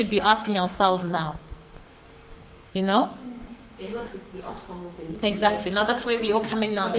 VHS, Hamm, Germany - Everyone has something to give...
Yvonne's speech: how can we empower ourselves as women....?!
Yvonne Makopa is board member of Yes-Afrika e.V.
July 2014